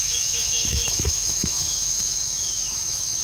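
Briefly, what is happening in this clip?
Steady high-pitched insect chorus.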